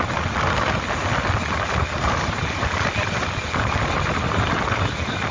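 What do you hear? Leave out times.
Diesel passenger train running at speed: a steady rushing noise of wheels on rails and moving air, with irregular rattles.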